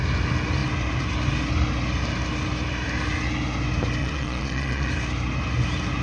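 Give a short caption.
Massey Ferguson 385 tractor's four-cylinder diesel engine running steadily under load as it pulls a toka cutting rice straw: a continuous low drone.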